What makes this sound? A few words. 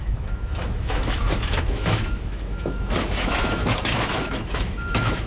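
reversing alarm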